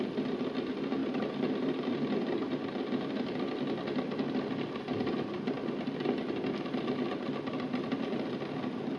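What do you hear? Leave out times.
Water at a rolling boil in a stainless steel saucepan, bubbling steadily, with a fast, even rattle of the eggs knocking against the pot.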